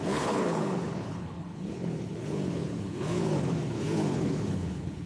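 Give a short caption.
Harley-Davidson Sportster S's 1250 cc V-twin, breathing through an aftermarket full exhaust with dual exit, revved over and over in quick blips from idle, each rev rising and falling with a deep bass tone.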